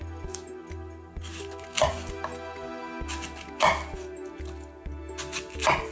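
Knife cutting fruit on a cutting board: three sharp chops about two seconds apart, with lighter taps of the blade between them.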